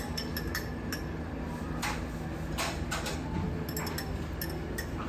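Light clinks and taps of dishes, glassware and cutlery, scattered irregularly, over a steady low room hum.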